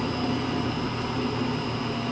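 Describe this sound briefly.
Rousselet Robatel DRC 50 vertical-axis decanter centrifuge, belt-driven by an electric motor on a variable-frequency drive, running at about half speed as it slows on the drive's deceleration ramp: a steady machine hum with a faint high whine over it.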